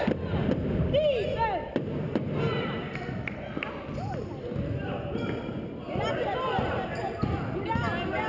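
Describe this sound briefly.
Basketball game in a gymnasium: a ball bouncing on the hardwood court and indistinct shouts from players and spectators.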